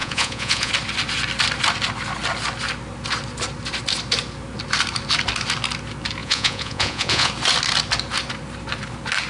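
Parchment paper crinkling and rustling under hands pressing logs of cookie dough flat on a baking sheet: irregular small crackles with short quieter gaps.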